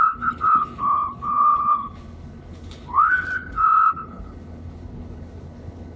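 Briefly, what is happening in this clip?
Whistling.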